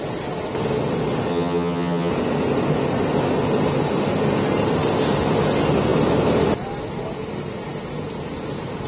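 Fire apparatus engine running steadily. It gets louder about half a second in, then drops back abruptly a couple of seconds before the end.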